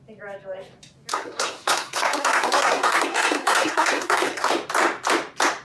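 A few people clapping their hands in applause, a run of brisk, even claps starting about a second in.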